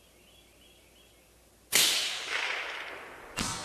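A single suppressed rifle shot fired from inside a wooden shooting house: a sharp crack about two seconds in, then a long tail fading over more than a second. A short burst of noise follows near the end.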